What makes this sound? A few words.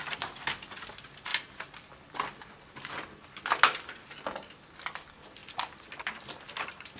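footsteps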